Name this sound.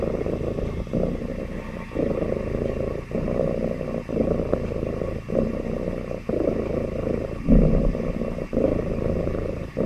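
cat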